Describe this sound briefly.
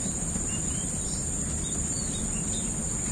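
Crickets trilling in a steady high drone over a low rumble of distant traffic, with small birds chirping in quick runs.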